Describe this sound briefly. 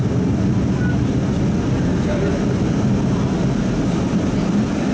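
Steady low rumble and hum inside a moving CAF Urbos 3 streetcar as it runs along the rails.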